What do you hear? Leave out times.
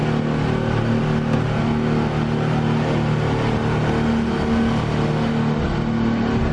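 A bank of four outboard motors driving a fast passenger boat at speed: a loud, steady engine drone over the rush of wind and churned water.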